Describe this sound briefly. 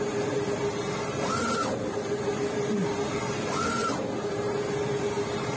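UV flatbed inkjet printer printing four-colour onto wooden boxes.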